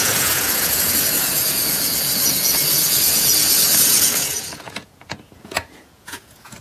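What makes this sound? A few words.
model train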